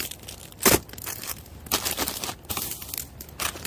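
Thin plastic grocery bag crinkling and rustling as hands rummage through packaged s'mores supplies, a cardboard cracker box and a plastic bag of marshmallows, with a sharp, loud crackle about a second in.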